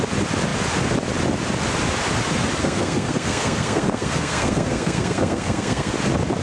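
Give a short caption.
Glacial meltwater river rushing over boulders: a loud, steady whitewater rush that does not let up.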